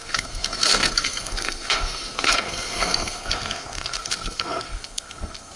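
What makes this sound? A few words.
footsteps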